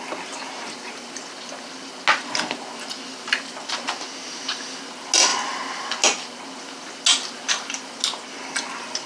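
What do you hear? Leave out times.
Eating sounds: quiet chewing, broken by sharp, irregular clicks of utensils against a plate.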